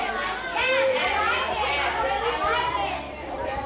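A classroom of young teenage students talking and laughing all at once, many voices overlapping into a loud hubbub.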